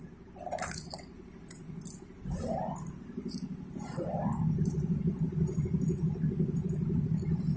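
Coated welding rods clinking and tapping against one another as they are handled, with several light metallic clicks in the first half. A low steady hum comes in about a quarter of the way through and grows louder, becoming the loudest sound.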